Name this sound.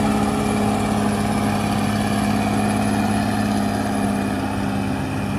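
bulldozer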